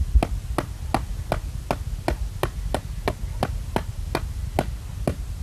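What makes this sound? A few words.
tablet screen impact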